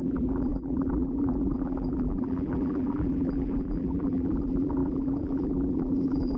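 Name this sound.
wind noise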